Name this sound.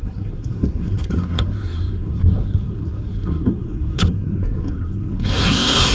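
electric reel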